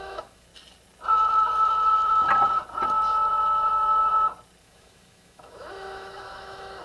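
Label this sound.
cutting machine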